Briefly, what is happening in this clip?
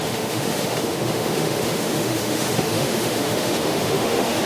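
Steady water ambience: an even rushing hiss with a few faint ticks scattered through it.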